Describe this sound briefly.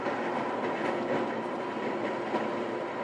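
Road and engine noise inside a moving Audi A4 Avant TDI (turbo-diesel) estate, picked up by a phone on a dashboard mount: steady tyre roar with a faint engine hum and small rattles.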